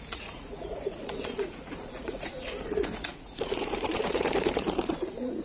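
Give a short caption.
Domestic pigeons cooing, with many short low calls overlapping as a flock feeds on grain.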